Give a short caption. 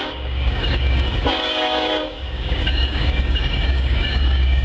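Union Pacific diesel locomotive sounding its multi-chime air horn in several blasts as it passes close by, with a heavy low engine rumble between the blasts.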